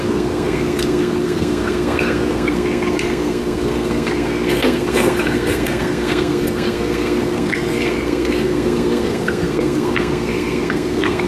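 People eating noodle soup: scattered slurps and sips of noodles and broth, with spoons and chopsticks clicking against ceramic bowls, over a steady low hum.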